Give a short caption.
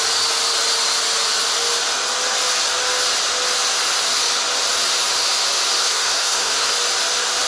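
Electric drill with a wire brush running steadily: a constant motor whine with a hiss.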